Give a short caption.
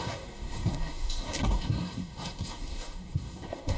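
Handling noises as a fire extinguisher is taken up.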